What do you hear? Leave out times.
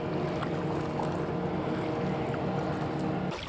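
A boat motor running at a steady pitch over wind and water noise.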